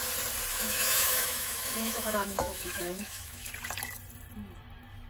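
Water pouring into a cooking pot with a steady hiss that stops about four seconds in, followed by a light clink of a utensil.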